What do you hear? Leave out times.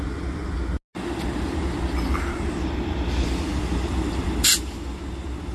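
Bilevel Amtrak passenger cars rolling past close by: a steady low rumble of steel wheels on the rails, with a few sharp clicks.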